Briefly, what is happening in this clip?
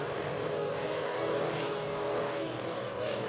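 Engines of unlimited displacement-class race boats running hard at racing speed, their pitch sliding down as they pass, with several engines heard at once.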